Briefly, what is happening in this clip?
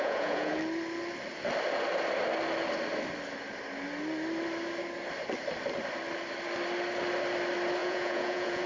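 Car engine and road noise heard from inside the cabin.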